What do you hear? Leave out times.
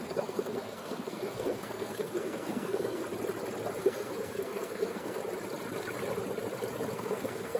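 A small creek running.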